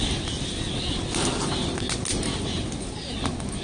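Open wood fire burning under a spit roast: a low steady rumble with scattered sharp crackles, the loudest a quick cluster of pops about two seconds in.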